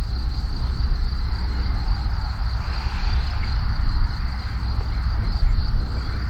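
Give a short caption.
Outdoor background: a steady low rumble with a thin, steady high insect drone over it.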